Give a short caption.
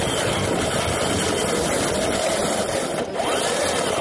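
Traxxas TRX-4 rock crawler's electric motor and gearbox whining as it drives, the pitch rising and falling with the throttle.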